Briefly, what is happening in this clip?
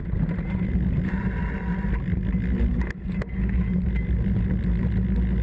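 Mountain bike riding over a rough trail.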